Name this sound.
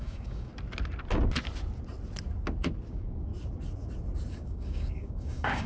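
engine, knocks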